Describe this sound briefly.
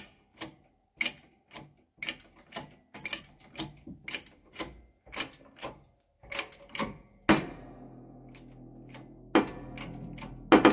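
Hammer blows on a steel valve-guide drift, driving a valve guide out of an aluminium motorcycle cylinder head.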